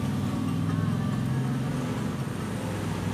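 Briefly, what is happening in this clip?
An engine idling with a steady low rumble.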